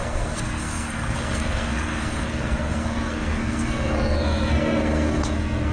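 Steady engine drone with a low hum and several held pitches. A short high chirp comes about four seconds in, and a single sharp click about a second later.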